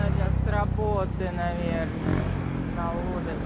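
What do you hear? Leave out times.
People talking over the steady low hum of a running motor engine.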